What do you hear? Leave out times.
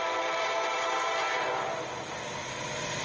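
Freight locomotive air horn sounding three blasts as the train approaches.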